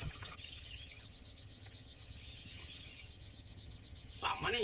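Steady high-pitched chorus of insects in the mangroves, pulsing fast and unbroken, with a short wavering call near the end.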